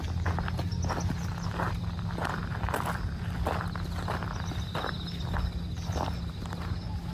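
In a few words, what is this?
footsteps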